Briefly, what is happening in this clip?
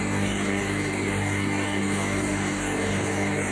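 Pallagrosi sawing machine running, a steady machine hum of electric motors with several low tones.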